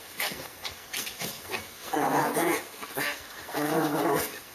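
Small poodle growling playfully twice, about two and four seconds in, while rubbing and rolling on carpet to dry off after a bath, with short scuffing and rustling of fur against carpet in between.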